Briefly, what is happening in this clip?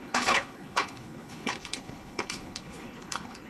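Irregular clicks and knocks from a wooden stepladder being set down on concrete and climbed, and from hands working on a roof tent's cover.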